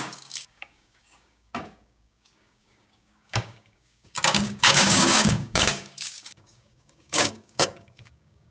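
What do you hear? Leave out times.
Handling noise in several bursts.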